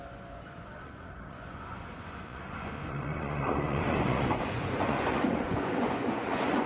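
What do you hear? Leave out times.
A Nankai commuter train runs over the level crossing with the crossing bell ringing.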